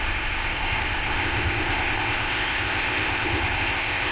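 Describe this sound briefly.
Wind rushing over an action camera's microphone in paraglider flight.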